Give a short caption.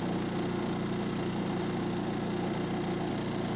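Yamaha EF3000iSE inverter generator's single-cylinder engine running steadily while powering electric heaters under a load test.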